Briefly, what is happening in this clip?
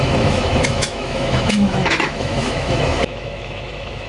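Wooden spatula stirring chopped spinach and potatoes in a cooking pan, with scraping and scattered knocks against the pan.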